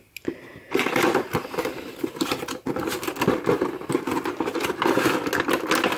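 Cardboard toy box being opened and a clear plastic blister tray slid out of it, crinkling and crackling, starting about half a second in.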